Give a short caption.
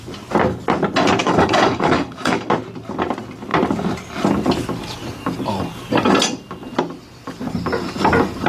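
Steel jack stands being set and adjusted under an engine block on a wooden beam: a run of irregular metallic clanks, clinks and knocks against metal and wood, with two brief lulls.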